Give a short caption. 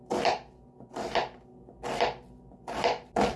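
Kitchen knife chopping garlic, red onion and red bell pepper on a plastic cutting board: a long run of sharp knocks as the blade hits the board.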